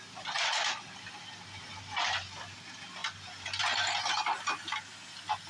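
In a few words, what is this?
backhoe loader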